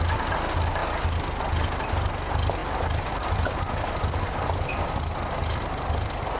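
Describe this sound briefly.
1931 Ford Model A four-cylinder engine running as the car drives slowly at about 7 to 9 mph.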